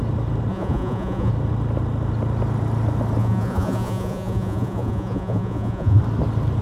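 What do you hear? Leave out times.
Motorcycle engine running at a steady cruise, its hum holding an even pitch over road and wind noise.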